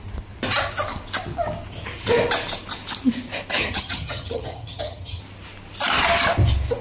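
Fennec fox making a string of short, harsh angry vocalisations, the loudest about five and a half seconds in.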